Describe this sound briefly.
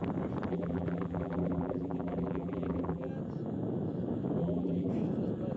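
Riding noise from an electric kick scooter with a front hub motor: wind on the microphone and tyres on the road in a loud, steady rush.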